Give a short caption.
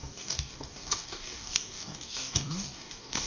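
Hand kneading pizza dough in a bowl: irregular soft pats and squelches of the dough, with the hand scraping the flour off the sides of the bowl.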